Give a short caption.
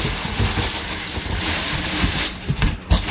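Cardboard box being handled and opened and a plastic-bagged football helmet lifted out.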